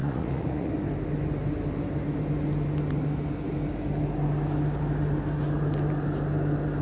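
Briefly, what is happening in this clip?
MTR Kwun Tong Line Q-Train heard from inside a car while running: a steady rumble of wheels on track with a constant low hum.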